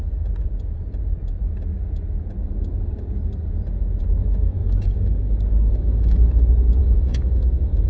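Steady low rumble of a moving car's engine and tyres, heard from inside the cabin, swelling a little about five and a half to six and a half seconds in. A few faint light clicks sound over it.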